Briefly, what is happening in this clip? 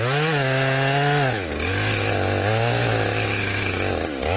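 Husqvarna chainsaw cutting into the base of a standing tree trunk.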